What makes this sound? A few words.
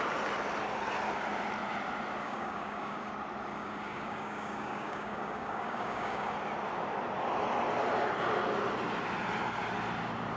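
road traffic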